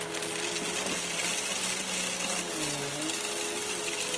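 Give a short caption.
Riccar Vibrance bagged upright vacuum switched on and run over carpet, picking up a fine dirt mix. The motor gives a steady whine over a rushing hiss.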